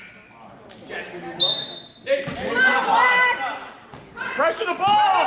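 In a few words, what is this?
buzzer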